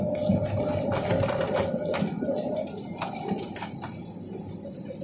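Cabin noise of a jet airliner rolling down the runway just after touchdown, spoilers raised: a low rumble with a steady mid-pitched whine and scattered light clicks and rattles.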